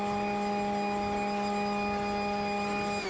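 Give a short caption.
Leaf blower running with a steady whine.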